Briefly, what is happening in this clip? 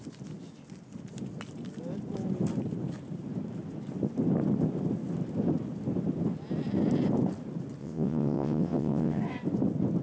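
Goats bleating several times, with calls spread through the stretch and a low rustle of movement between them.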